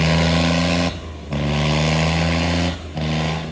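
Tractor engine running hard at high revs during a tractor tug-of-war pull. Its steady, loud note drops out briefly three times.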